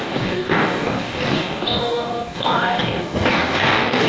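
Indistinct voices talking over footsteps and a few sharp thuds on a wooden floor as people dance.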